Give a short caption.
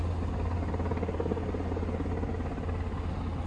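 Irish Coast Guard Sikorsky S-92 search-and-rescue helicopter flying over the sea, its rotors giving a steady, rhythmic low thudding along with the hum of its turbine engines.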